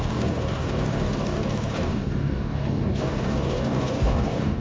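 Two long bursts of rapid automatic machine-gun fire, the first about two seconds long and the second about a second and a half, over a steady low rumble.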